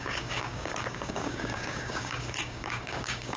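A sheet of paper being folded and creased by hand: irregular crinkles and small crackles.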